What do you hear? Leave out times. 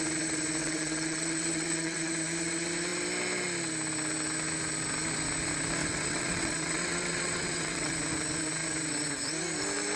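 Home-built quadcopter's electric motors and propellers humming, heard close from its onboard camera. The propellers are not yet balanced. The pitch wavers up and down as the throttle changes.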